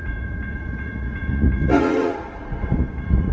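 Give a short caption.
Union Pacific EMD SD70ACe locomotive's horn sounding for the grade crossing: a quieter held note, a short blast.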